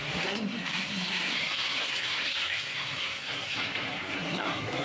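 Demolition of a building: a heavy machine's engine runs while the structure is knocked down with a continuous rumble and clatter of falling debris.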